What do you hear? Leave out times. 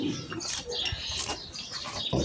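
Murrah buffalo calf tearing at and chewing green fodder: irregular crunching and leaf rustling.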